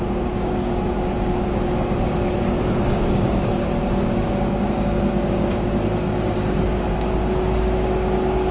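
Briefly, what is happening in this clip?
Irisbus Agora L articulated city bus heard from inside its cabin: the engine and drivetrain run with a steady low rumble and drone.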